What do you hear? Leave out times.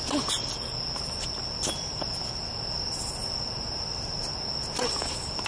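Crickets trilling steadily in a high, unbroken tone.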